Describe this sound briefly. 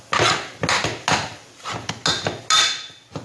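Metal spoon knocking and scraping against an aluminium saucepan as thick choux dough is beaten over the heat, with irregular sharp knocks and short scraping strokes.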